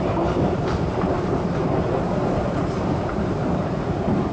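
A metro station escalator running with a steady rumble, with a few faint clicks.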